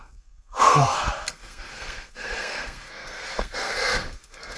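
A mountain biker breathing heavily after a failed attempt at a steep climb, out of breath, with a voiced exhale about a second in, followed by quick, regular breaths.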